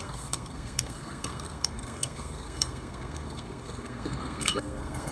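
Metal spoon clinking lightly against a small glass bowl of cereal and milk: about half a dozen faint, scattered taps.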